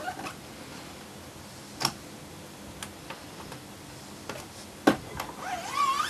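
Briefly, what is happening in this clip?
Plastic clicks, taps and rustling as a black plastic trim strip is laid over the screen-screw line of an all-in-one PC's bezel and pressed into place by hand.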